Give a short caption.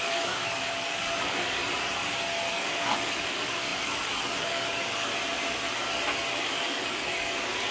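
WAP Wapore Up combined vacuum and steam mop running steadily as it is pushed across a tiled floor: an even, airy motor hiss with a faint steady whine. A couple of light knocks come through.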